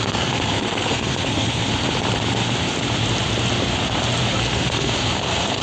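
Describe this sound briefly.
Heavy rain pouring down onto wet pavement and puddles: a steady, dense hiss of countless drops that swells slightly now and then.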